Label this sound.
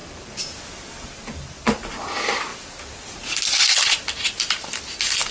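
foil packet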